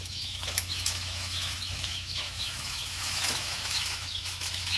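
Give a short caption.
Date-palm fronds and fruit stalks rustling and crackling as they are handled while rope is tied around them, with a few sharp clicks.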